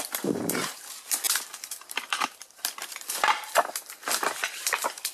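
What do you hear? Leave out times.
Footsteps pushing through dry undergrowth: dead leaves and dry grass crackling and twigs snapping underfoot in irregular steps.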